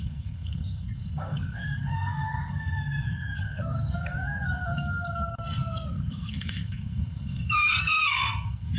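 A rooster crowing: one long drawn-out crow that drops lower in its second half. Two short, louder calls follow about seven and a half seconds in.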